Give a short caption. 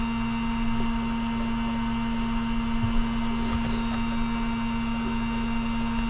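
A steady electrical hum at one constant pitch, with a few faint clicks and taps over it.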